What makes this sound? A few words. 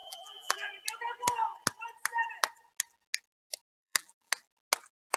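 clicks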